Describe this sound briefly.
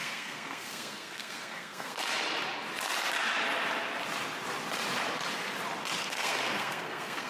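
Ice hockey shooting drill: several sharp cracks of sticks striking pucks and pucks hitting a goalie's pads, with skate blades scraping the ice and the rink echoing after each hit.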